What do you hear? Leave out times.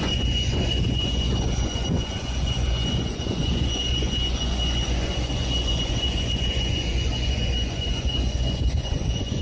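Airliner jet engines running, with a steady high whine over a low rumble.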